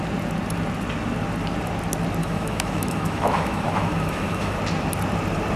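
Steady patter and hiss of falling water, with scattered sharp drips and crackles. A low steady hum underneath grows slightly louder toward the end as a train approaches.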